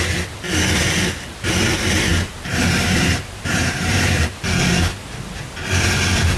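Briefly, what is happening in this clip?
Embroidery floss drawn through evenweave fabric over and over, a rasping swish with each pull.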